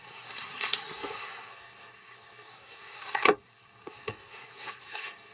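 Scattered rubbing and knocking sounds in a small room, the loudest a sharp knock about three seconds in, followed by a few fainter knocks.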